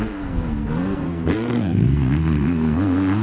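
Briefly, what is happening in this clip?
Motocross bike engines revving hard on a supercross track, the pitch climbing and dropping again and again as the throttle is opened and chopped over the jumps.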